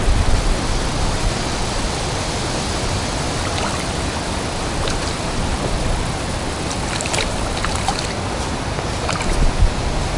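Steady rushing noise of a breeze over a rippled lake and small water movement at the shore, with low wind buffets on the microphone near the start and near the end and a few faint clicks.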